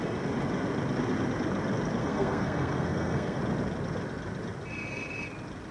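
Street tram running past, a steady rumble loudest for the first four seconds or so and then easing off. A brief high ring about five seconds in.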